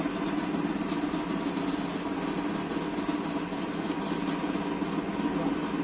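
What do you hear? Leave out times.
Steady mechanical background hum, with a few faint clicks of hand tools on an engine's flywheel housing.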